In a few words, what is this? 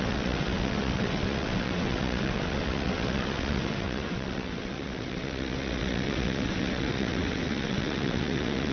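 stream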